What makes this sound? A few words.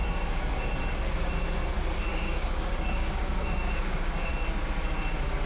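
reversing alarm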